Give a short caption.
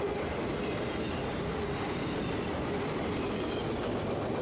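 Freight train of multilevel autorack cars rolling past close by: steady, loud rumble and clatter of steel wheels on rail.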